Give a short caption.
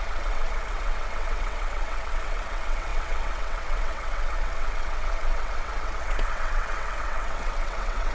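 Car petrol engine idling steadily with an even, unchanging hum.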